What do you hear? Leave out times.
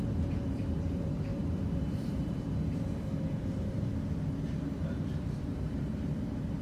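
A CAF Urbos tram running along its track, heard from inside the driver's cab: a steady low rumble of motors and wheels on rail.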